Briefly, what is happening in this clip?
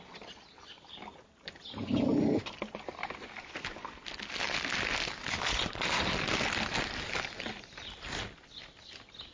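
Stray puppies feeding at plastic bowls and a food bag.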